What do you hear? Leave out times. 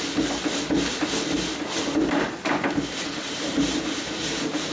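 1967 Tube Stock destination blind mechanism running, winding the roller blind past its destinations with a steady hum and the rub of the blind material.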